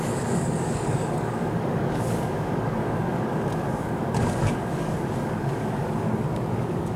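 Car driving along a village road, heard from inside the cabin: a steady low rumble of engine and tyres.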